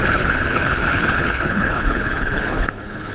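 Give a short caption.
Helicopter engine and rotor running steadily, heard from inside the cabin with the door open, with a constant high whine over the rotor noise.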